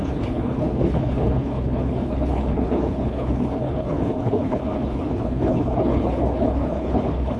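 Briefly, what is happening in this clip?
Yokohama Municipal Subway 3000A train with Mitsubishi GTO-VVVF inverter running: the traction motor tone rises slowly in pitch as the train gathers speed. Under it is a steady rumble of wheels on the track, with a few scattered clicks.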